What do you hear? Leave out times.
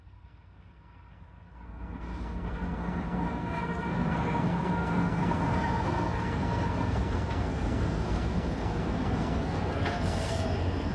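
BNSF double-stack intermodal freight train passing close.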